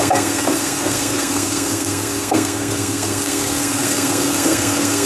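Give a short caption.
Sliced onion, green chilli and carrot strips sizzling in oil in a non-stick kadhai as a wooden spatula stirs them.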